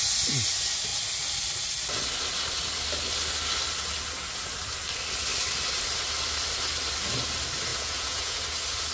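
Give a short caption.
Pork belly sizzling in a hot pan: a steady frying hiss with a few scattered pops, over a low steady hum.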